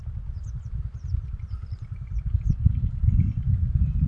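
A low, uneven rumble, with faint high chirps scattered through it.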